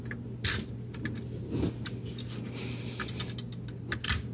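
Light, irregular plastic clicks and taps as a katana accessory is pushed into a Transformers action figure's hand and the figure's arms are posed. A faint steady hum runs underneath.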